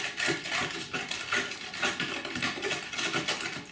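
A spoon stirring borax into water in a plastic container, with a run of irregular clicks and scrapes against the container that stops just before the end.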